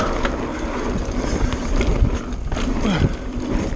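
Mountain bike rolling fast over a dirt trail: a steady rumble of tyres on dirt, with the bike rattling and knocking over bumps and wind rushing over the handlebar-mounted camera microphone.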